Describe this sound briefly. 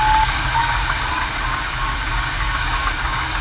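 Hang glider variometer beeping in a steady chain of short beeps.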